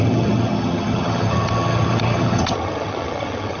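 Low, steady drone of a Lockheed Martin AC-130J's four turboprop engines and propellers overhead, cut off abruptly about two-thirds of the way through with a sharp click, leaving only a faint hiss. A couple of smaller clicks come just before the cutoff.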